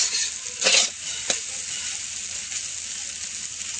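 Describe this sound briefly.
Noodles and egg sizzling in oil in a metal wok while a metal spatula stirs and scrapes them.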